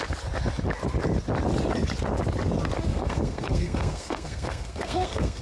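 Running footsteps of several people on asphalt, among them a firefighter in boots and full turnout gear: quick, irregular thuds heard from among the runners.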